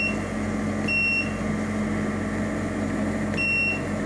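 Keypress beeps from the control panel of an acco solid-state shortwave diathermy unit: three short, high single-tone beeps as the program buttons are pressed to step through treatment programs, the first two about a second apart and the third a few seconds later. A steady low hum runs underneath.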